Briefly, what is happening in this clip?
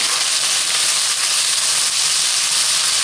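Squid, prawns, shallots and garlic sizzling steadily in hot oil in a wok, stirred and turned with a wooden spatula.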